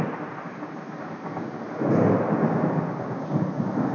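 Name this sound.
thunder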